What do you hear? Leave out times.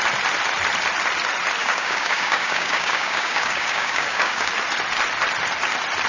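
Steady applause from many clapping hands.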